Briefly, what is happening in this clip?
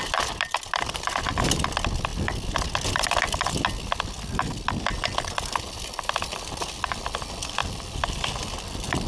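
Mountain bike clattering and rattling down a rocky dirt trail: dense, irregular clicks and knocks from the bike and tyres on stones and gravel over a low rumble.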